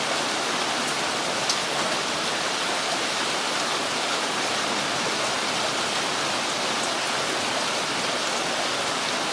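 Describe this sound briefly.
Medium rain falling steadily in an alley, an even hiss with a couple of louder single drops standing out.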